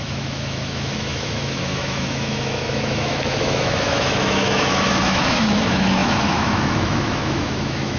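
A car passing by on the road, growing louder to a peak about five and a half seconds in and then fading away, over a steady low hum.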